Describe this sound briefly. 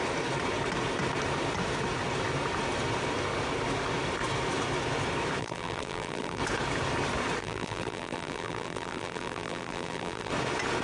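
A wooden spoon knocking and scraping against a stainless steel pot as pieces of salmon are stirred and turned in it.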